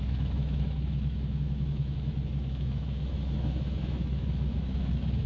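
Royal Navy AgustaWestland AW101 Merlin helicopter hovering low: loud, steady, deep rotor and turbine noise from its three turboshaft engines.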